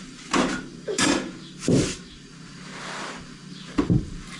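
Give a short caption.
A large cloth rustling as it is folded and handled on the floor.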